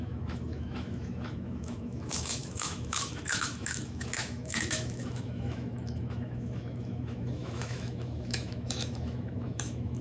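Crisp, hollow pani puri shell cracking as a finger breaks a hole in its top: a quick run of about eight sharp crackles over roughly two and a half seconds, heard over a steady low hum.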